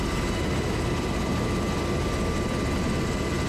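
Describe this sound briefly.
UH-60 Black Hawk helicopter's twin turboshaft engines and rotor running steadily on the ground, heard from inside the open cabin. A high turbine whine sits over a heavy low rumble.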